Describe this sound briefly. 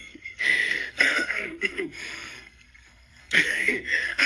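A person's voice, loud and harsh, in two stretches.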